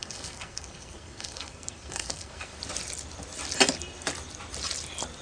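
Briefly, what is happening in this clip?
A person eating rice and curry by hand from a steel plate.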